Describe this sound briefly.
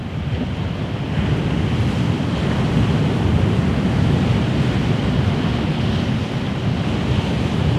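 Sea surf breaking and washing over seaweed-covered rocks, a steady rushing noise, with wind rumbling on the microphone.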